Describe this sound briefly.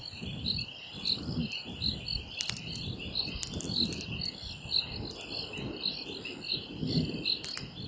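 Crickets chirring in a steady, pulsing chorus.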